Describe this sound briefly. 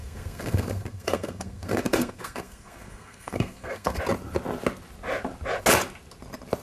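A painting tool scraping and scratching across a surface in a run of irregular short strokes.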